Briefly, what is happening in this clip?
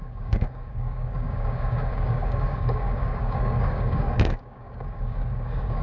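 Wind rushing and buffeting over the microphone of a bicycle-mounted action camera riding at racing speed in a bunch, with rumbling road and tyre noise and scattered small clicks.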